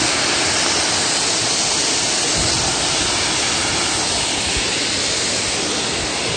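Waterfall pouring into a rock pool: a steady, even rushing hiss of falling water.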